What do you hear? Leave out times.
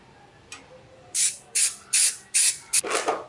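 Hand sanding.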